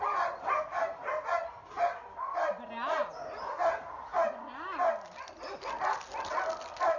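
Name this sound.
dog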